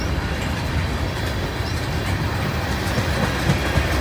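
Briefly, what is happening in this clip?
CN freight train's tank cars, covered hopper and boxcar rolling past on steel wheels: a steady rumble with repeated clacks from the wheels crossing rail joints.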